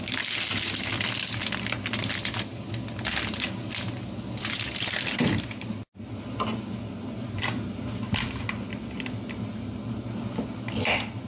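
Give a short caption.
Kitchen tap running into a stainless steel sink as carrots are rubbed clean under the stream.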